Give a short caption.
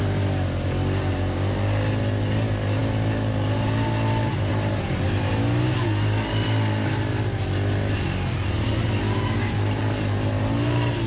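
ATV engine running loud and steady, its pitch rising and falling several times with the throttle.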